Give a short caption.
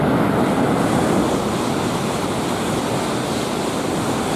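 Tohoku Shinkansen train of a coupled E2 series and E3 series set running along the platform close by.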